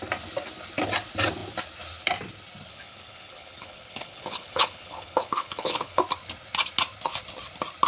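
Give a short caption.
A metal ladle stirring chopped spinach in a clay handi.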